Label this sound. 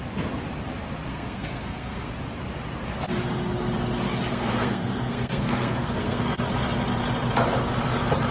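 Pittsburgh machine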